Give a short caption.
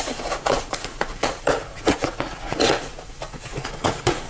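Cardboard camcorder packaging handled and opened by hand.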